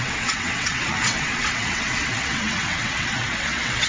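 Multi-spindle fishing line winding machine running: a steady mechanical hiss with a faint high tone and a low hum. Light clicks come about two or three times a second in the first second and a half, and once more near the end.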